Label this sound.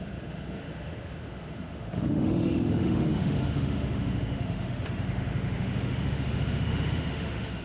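motorcycle engine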